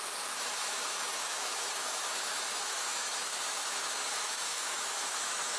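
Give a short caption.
Plasma cutter cutting through steel sheet: the steady hiss of the arc and air jet, at about 30 amps.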